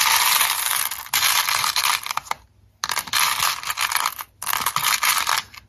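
A hand rummaging through a clear plastic box full of buttons, the buttons clicking and rattling against one another, pausing briefly about halfway through and again for a moment near the end.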